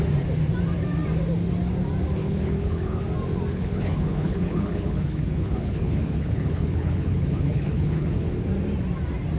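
Diesel locomotive engine running with a steady low drone as it approaches, with voices and some higher chirps over it.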